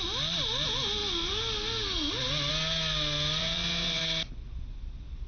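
Pneumatic tool spinning a wire wheel against a car's wheel hub, scrubbing corrosion off the hub face, with a hissing whine. Its pitch dips and rises as it is pressed on, then holds steady before it cuts off about four and a half seconds in.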